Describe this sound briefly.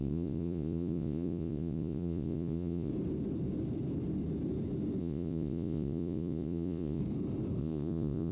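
Steady cabin noise of a Boeing 737-700 climbing out after takeoff: the low, even drone of its CFM56-7B jet engines and the rush of air past the fuselage, heard from a window seat behind the wing.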